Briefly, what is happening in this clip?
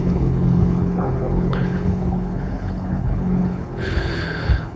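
A vehicle engine droning steadily, slowly fading.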